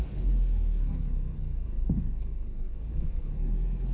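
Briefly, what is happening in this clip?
Low, steady rumble of a car moving slowly, heard from inside it, with a few soft knocks.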